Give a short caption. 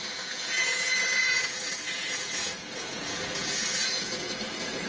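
Vertical band saw cutting through an air-conditioner radiator of copper tubes and aluminium fins: a loud, rasping metal-cutting whine that swells and eases as the radiator is fed into the blade.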